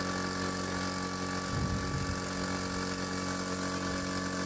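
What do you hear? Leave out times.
A steady hiss.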